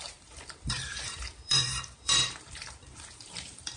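Walnuts being cracked open: a brief rustling, then two sharp cracks about half a second apart.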